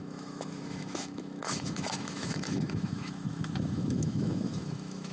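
Crackling, clicking handling noise from a phone being moved about, loudest about one and a half seconds in, over a steady low hum.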